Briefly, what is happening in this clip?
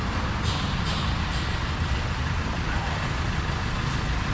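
Steady road traffic running past, heard as a continuous low rumble.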